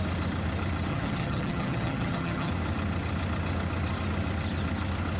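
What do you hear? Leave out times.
Engine idling steadily with a constant low hum.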